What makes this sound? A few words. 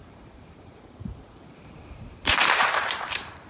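rifle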